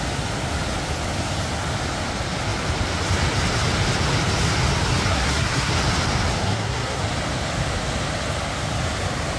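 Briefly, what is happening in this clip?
Wind buffeting the microphone.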